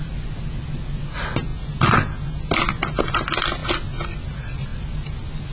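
A handful of sharp clicks and taps, the loudest about one and a half seconds in: drawing tools (an eraser, pencils and charcoal sticks) being put down and picked up on a cutting mat.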